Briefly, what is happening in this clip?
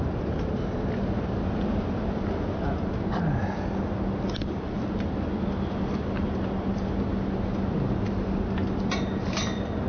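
Steady city street noise with a constant low hum, broken by a few sharp clicks as the bike is handled.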